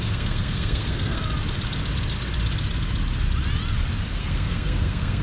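Outdoor ambience: a steady low rumble with a few faint short chirps over it.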